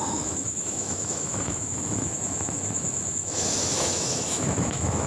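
Crickets trilling in one steady high note, over soft scuffs and rustles, with a louder rustle about three and a half seconds in.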